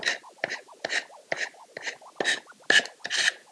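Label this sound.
sanding block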